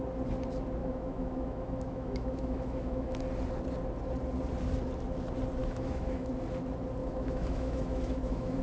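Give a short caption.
Steady machinery hum holding a few constant tones over a low rumble, with a few faint clicks from hands handling the motor and its cables.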